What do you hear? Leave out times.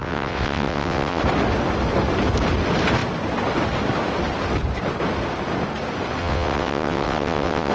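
Strong wind rushing over the microphone while a large plastic tarp flaps and rustles, with a few sharper snaps, cutting in suddenly from silence.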